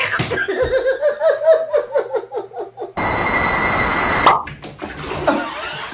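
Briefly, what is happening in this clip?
Water rushing and splashing in a filled bathtub as a cat thrashes through it, with people laughing in fits before and after the splash.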